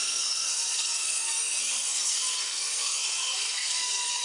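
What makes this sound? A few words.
miter saw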